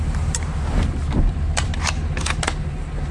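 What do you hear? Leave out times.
Pickup truck engine idling steadily.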